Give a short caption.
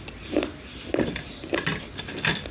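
Slate pencil being bitten and chewed right at a handheld microphone.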